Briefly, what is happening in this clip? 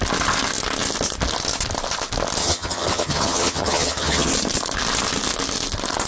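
Crunchy slime being squished and poked, with a dense, continuous crackling and popping.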